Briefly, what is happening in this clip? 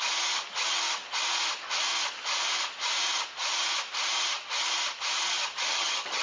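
Cordless drill with a 5 mm bit boring into an old broken bolt in a steel hub carrier, drilling the pilot hole for re-tapping an M6 thread for the ABS sensor.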